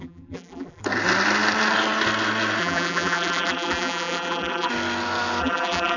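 Electric mixer grinder (mixie) switched on about a second in and running steadily at speed. It is wet-grinding sautéed herbs and onion with a little water into a fine green paste.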